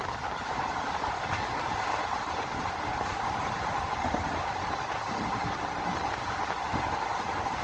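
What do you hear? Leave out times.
ICF passenger coach running on the track, its wheels on the rails making a steady roar with a few sharp knocks scattered through it.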